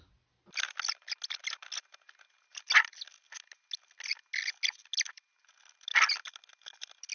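A PC power supply being fitted into a tower case: a run of short clicks, scrapes and knocks of metal and plastic, loudest about two and a half seconds in and again a little after six.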